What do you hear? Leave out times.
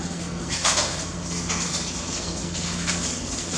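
Low steady hum under a few short knocks and scuffs.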